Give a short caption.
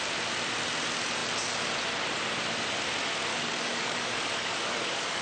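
A loud, steady rushing noise with a faint low hum underneath.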